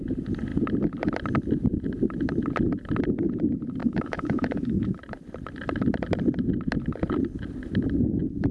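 Mountain bike riding over loose rocky gravel: a dense clatter of stones under the tyres and the bike rattling, over a heavy rumble of wind on the microphone. The wind rumble eases briefly about halfway through.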